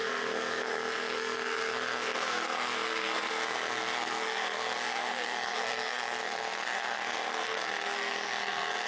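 Antique farm tractor engine running loudly at a steady speed, with no revving.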